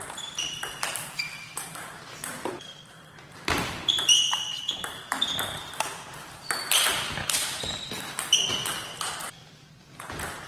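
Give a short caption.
Table tennis ball being hit back and forth off the paddles and bouncing on a Joola table, each stroke and bounce a sharp click with a short, high ping. The hits come in irregular runs, one rally after another.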